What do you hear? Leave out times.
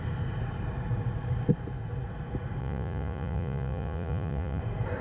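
Steady low rumble of turbulent dam tailwater heard underwater through a submerged action camera.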